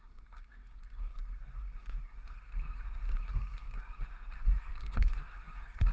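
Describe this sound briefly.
Downhill mountain bike ridden fast over a dirt trail, heard from a helmet-mounted GoPro: wind buffeting the microphone as a low rumble, tyres running over dirt, and frequent sharp knocks and rattles from the bike over bumps.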